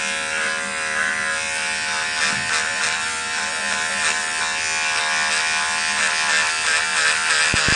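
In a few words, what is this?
electric razor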